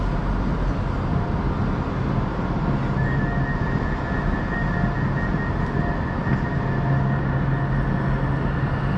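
Steady hum of an Avanti West Coast Class 390 Pendolino electric train standing at the platform, its onboard equipment running under the station roof, with a steady high-pitched whine joining about two and a half seconds in.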